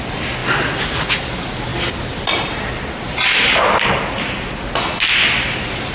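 Snooker balls clicking on the table: a sharp click about 2.3 s in, then more clicks about 4 and 5 s in as the cue ball strikes a red and comes back up the table. Two soft rushing swells come in around the later clicks.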